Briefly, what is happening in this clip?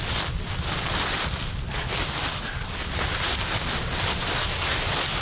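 Foil emergency survival blanket being unfolded and shaken out, crinkling and crackling in a dense run of sharp rustles.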